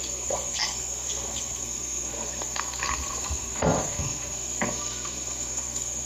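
Eating at a table: a metal fork clicking and scraping on a plate, with one louder knock about three and a half seconds in as a plastic cup is set down on the table. A steady high-pitched whine runs underneath.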